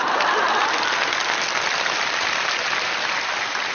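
Studio audience applauding: a steady wash of clapping that eases off slightly toward the end.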